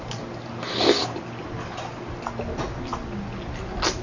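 Close-up eating sounds of spaghetti, with one loud slurp about a second in, then chewing and the light clicks of forks on plates, the sharpest near the end.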